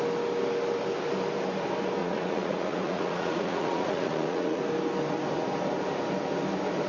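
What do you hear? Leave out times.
Vertical band saw running idle with no wood being cut: an even mechanical whir with a constant mid-pitched hum.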